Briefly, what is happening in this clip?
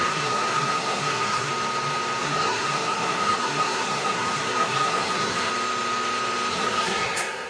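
Milling machine spindle running an indexable face mill through a facing pass across a metal block, a steady machine drone with a high whine and an even low pulsing.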